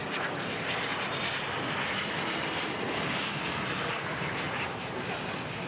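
Kawasaki T-4 jet trainer's twin turbofan engines during landing and touchdown: a steady loud jet rush with a high whine that slowly falls in pitch from about three and a half seconds in.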